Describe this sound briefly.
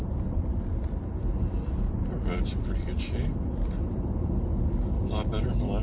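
Steady low rumble of road noise inside a moving car's cabin while it drives along at an even speed.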